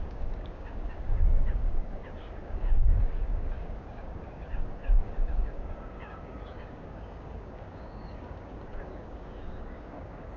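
Wind buffeting the microphone in low gusts, the strongest about a second and a half, two and a half and four and a half seconds in, over birds chirping with many short, quick calls that thin out in the second half.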